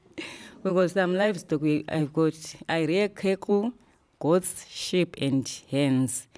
Tusimpe Pastoral Centre, Binga, Zimbabwe - where i come from...
….you are joining us during a workshop for audio documentation with the women of Zubo Trust in a round hut-shaped conference room at Tusimpe… quite at the beginning we explored the power of detailed description; how can we take our listeners with us to a place they might not know… here Lucia Munenge, Zubo’s community-based facilitator for Sikalenge gives it a try in her first recording...